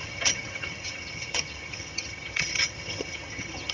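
Long-handled narrow digging spade (thuổng) driven into hard, stony soil around a tree trunk to cut out its root ball: three sharp strikes about a second apart, the third the loudest.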